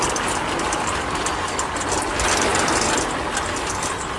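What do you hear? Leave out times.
Steady mechanical running noise with a fast rattle of clicks, as of a small machine or motor at work.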